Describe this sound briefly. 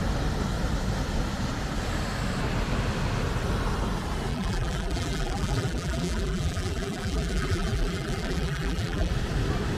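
Large waterfall dropping about 40 m off a cliff into the sea, giving a loud, steady rush of falling water.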